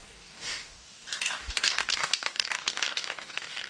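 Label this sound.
spray can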